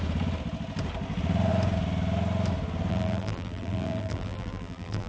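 Polaris General UTV's twin-cylinder engine running as it drives across a forest slope. It rises in revs about one and a half seconds in and eases back off towards the end, with a few sharp clicks over it.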